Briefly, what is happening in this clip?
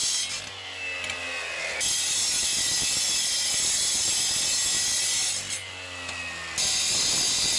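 A two-stroke K770 gas cut-off saw cutting through steel rebar at full throttle: a loud, high grinding screech.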